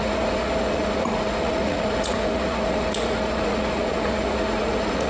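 Steady low room hum with a few faint clicks about one, two and three seconds in.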